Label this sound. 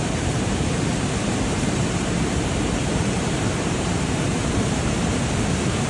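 waterfall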